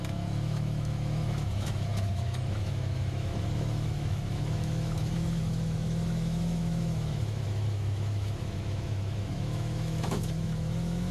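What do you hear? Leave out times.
Vehicle engine running while driving on a dirt road, heard from inside the cab, its note rising and falling several times with the throttle.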